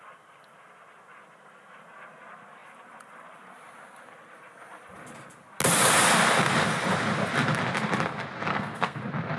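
A large bomb explosion. A faint background is broken about six seconds in by a sudden, very loud blast, which goes on as a long rumble with crackling to the end.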